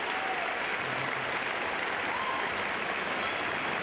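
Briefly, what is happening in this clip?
Audience applauding steadily.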